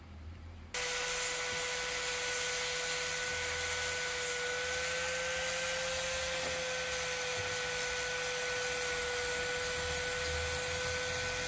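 Handheld angle grinder starts suddenly about half a second in and runs for about twelve seconds with a steady whine and a harsh grinding hiss, grinding a small metal part, then cuts off. A single sharp knock near the end.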